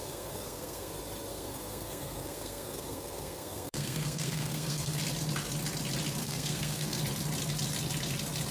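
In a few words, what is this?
shower jets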